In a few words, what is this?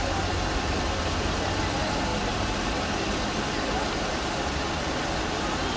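vehicle engine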